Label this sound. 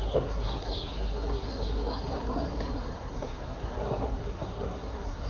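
bird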